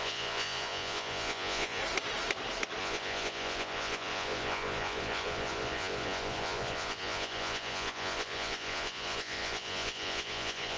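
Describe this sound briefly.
Pneumatic power hammer striking a red-hot bar between its dies in a fast, even run of blows, over the steady hum of the machine running, as the bar is forged out into a long stem.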